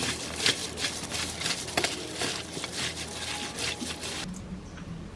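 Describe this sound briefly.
Hand in a disposable plastic glove tossing konjac noodles, bean sprouts and whelks in chogochujang sauce in a stainless steel bowl.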